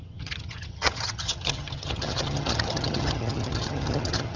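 Packaging crinkling and crackling in the hands, many quick irregular crackles starting about half a second in, over a steady low rumble.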